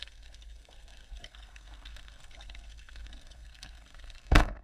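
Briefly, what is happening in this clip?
Underwater sound picked up by a camera on a speargun.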